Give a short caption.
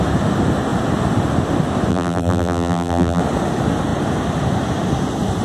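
Wind buffeting the microphone over the steady roar of heavy surf breaking on the beach.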